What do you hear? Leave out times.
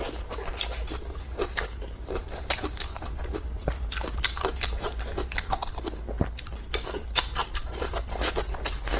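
Close-miked chewing and biting of food, with many small crunches and clicks coming irregularly throughout, over a steady low hum.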